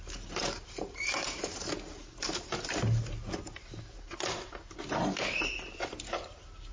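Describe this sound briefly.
Irregular plastic clicks and knocks from handling a Mercedes W204 front SAM control unit and its wiring-harness connectors as they are worked loose and fitted.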